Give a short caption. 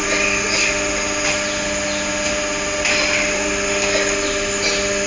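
Vertical two-station footwear injection molding machine running with a steady hum made of several tones.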